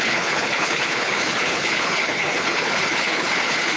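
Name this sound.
train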